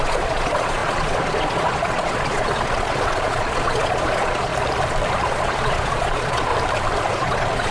Soundscapes > Nature
Bachlauf Sound
Ein Bachlauf in Mecklemburgvorpommern Deutschland. Aufgenommen mit Tascam. A stream in Mecklenburg-Western Pomerania, Germany. Recorded with Tascam.